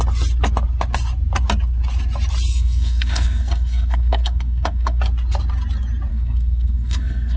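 Aluminium bottom cover of a MacBook Pro being pressed and worked onto the chassis: scattered light clicks and taps, a couple of sharper ones, over a steady low hum.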